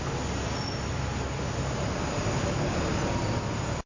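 Bus running along a city street, heard from on board: a steady low engine rumble with road and traffic hiss. The sound cuts out completely for a moment near the end.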